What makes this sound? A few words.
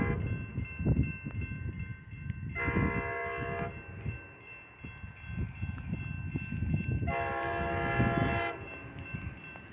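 train horn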